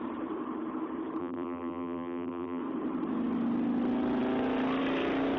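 Road and engine noise inside a moving car's cabin, with an engine hum that grows louder and rises slightly about halfway through.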